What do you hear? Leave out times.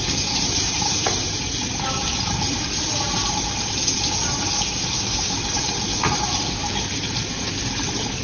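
Tap water running steadily into a sink, with a couple of faint clinks.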